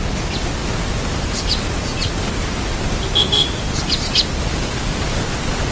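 Small birds giving short, high chirps, scattered through and busiest about halfway, over a steady low rumble of wind noise.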